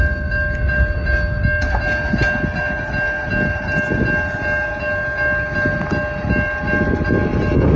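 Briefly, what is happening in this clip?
A train rolling past: the low rumble of railcar wheels on the track.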